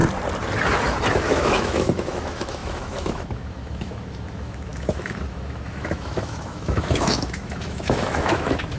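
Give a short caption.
Toyota 4Runner crawling slowly down a rocky trail: a low vehicle rumble under tyres crunching over rock.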